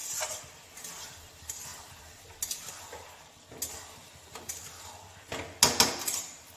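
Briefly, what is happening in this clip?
A metal spatula scraping and clacking against a metal kadai as chickpeas and potatoes are stirred with spices, in irregular strokes.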